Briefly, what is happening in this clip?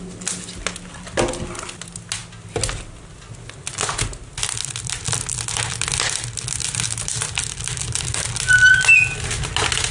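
Wood-burning stove being tended: dense crackling, crumpling and sharp clicks as the fire is lit and fed.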